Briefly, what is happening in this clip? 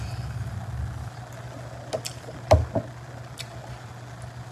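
Close-up mouth sounds of eating jerk chicken: a few scattered smacks and clicks of chewing.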